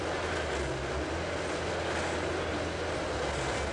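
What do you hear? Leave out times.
Highway HHF truck-mounted pressure digger drilling into rock: a loud, steady mechanical rumble of the machine under load as the auger grinds down.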